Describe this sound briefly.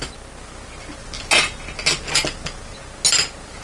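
Bolts, washers and tools clinking against the metal air-compressor mounts and steel air tank as the compressor is being bolted down: a scatter of short, sharp metallic clinks.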